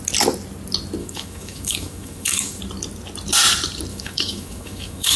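A person biting and chewing a piece of stewed cow foot, with irregular short mouth sounds and quiet gaps between them, one a little longer in the middle.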